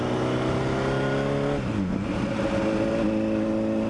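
Honda CBR1000RR sportbike's inline-four engine pulling along at road speed, over a rush of wind noise. Its note climbs slightly, dips briefly about two seconds in, then holds steady.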